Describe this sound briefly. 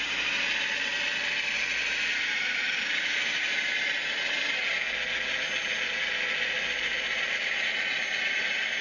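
Scale model Cat 966 wheel loader's small electric motors and gears whirring steadily as it drives back and forth and works its bucket.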